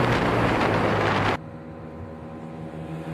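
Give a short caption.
Onboard sound of a Honda CB150F's single-cylinder engine being ridden hard, under heavy wind noise on the microphone.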